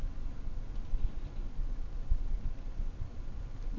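A low, steady rumble of background noise with no speech over it.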